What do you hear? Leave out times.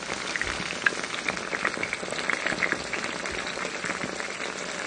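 Chicken thigh pieces coated in flour and cornstarch frying in hot coconut oil in a skillet: a steady sizzle with many scattered crackles and pops.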